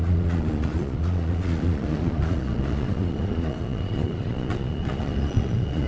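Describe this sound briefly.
An R160A-1 subway train pulls into an elevated station. Its wheels rumble and clatter in rapid clicks over the rail joints.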